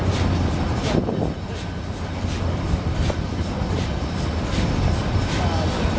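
Steam train running at speed, heard from the tender of a Sri Lanka Railways B1A steam locomotive: a steady low rumble with many sharp clicks from the wheels over the rails.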